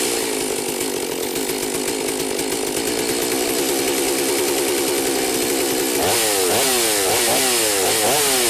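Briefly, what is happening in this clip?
Holzfforma G388 two-stroke chainsaw running unloaded while being warmed up, its engine revved up and down over and over in quick throttle blips.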